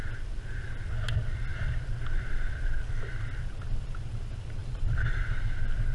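A spinning reel is cranked in stretches as a fish is pulled up from the bottom on a bent rod, whirring while the handle turns, with one sharp click about one and a half seconds in. Under it runs a steady low rumble of water and wind around the kayak.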